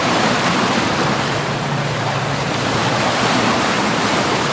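Steady rushing coastal ambience of surf and wind.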